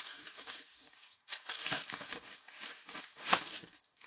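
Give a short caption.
Leaves and twigs rustling and crackling as plants are pushed through or handled.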